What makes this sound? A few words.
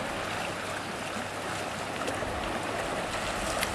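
waves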